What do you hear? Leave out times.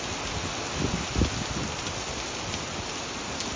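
Rain falling onto wet, puddled ground: a steady, dense hiss of splashing drops, with irregular low thuds underneath.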